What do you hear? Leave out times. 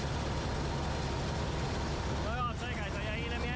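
Massey Ferguson 86 combine harvester running under load while cutting grain, heard from inside its cab as a loud, steady mechanical din with a constant hum.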